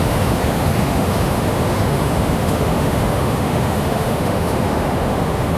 小長城, Lüdao Township - the wind and the waves
Forest, the wind, Sound of the waves
Zoom H2n MS +XY
Lyudao Township, Taitung County, Taiwan, 30 October 2014, 16:19